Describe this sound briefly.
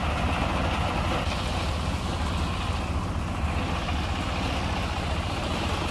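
Engine-driven soybean thresher running steadily under load as dried soybean plants are fed into its threshing drum.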